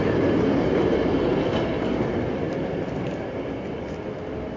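Metre-gauge tram hauling a goods wagon rolling past close by on street track, its wheel rumble loudest at first and fading steadily as it moves away.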